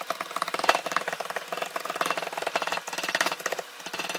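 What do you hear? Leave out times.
A metal fork rapidly stabbing raw chicken thighs.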